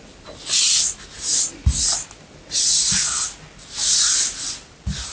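Kinetic sand being pressed and worked by fingers in a plastic mold: a series of about six short hissing rustles, with a couple of soft low thumps.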